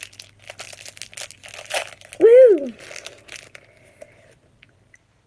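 A small plastic candy wrapper crinkling as it is twisted and pulled at to tear it open. About two and a half seconds in, a brief, loud vocal 'mm' rising then falling in pitch cuts through the crinkling.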